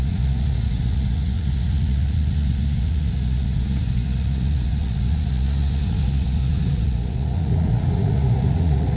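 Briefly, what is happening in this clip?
Cabin noise of a single-engine propeller plane landing and taxiing: a steady, loud engine and propeller drone.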